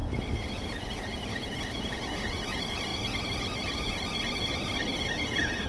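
Wind rumbling on the microphone, with a steady high whine of several tones over it that stops near the end.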